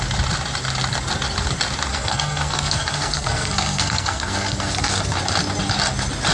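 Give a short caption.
Hooves of a team of Clydesdale draft horses walking in harness on asphalt, a steady clip-clop of many hooves.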